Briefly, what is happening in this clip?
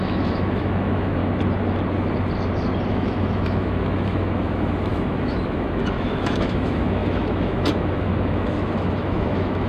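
Steady low engine-like hum over a noisy background.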